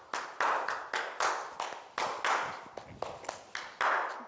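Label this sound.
clapping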